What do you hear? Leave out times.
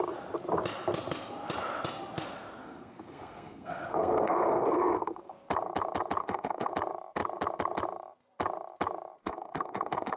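Paintball marker firing.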